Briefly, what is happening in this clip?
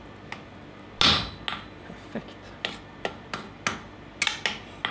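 Hand hammer blows on a wooden-handled blacksmith's top tool held against hot steel on the anvil, each strike ringing sharply.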